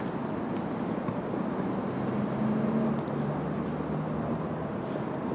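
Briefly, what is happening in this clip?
Steady outdoor background noise with a few sharp knocks of a football being kicked on the pitch.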